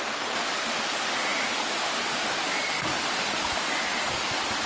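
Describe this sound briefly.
Steady rushing of water over the rocks of a forest headwater stream near a small waterfall.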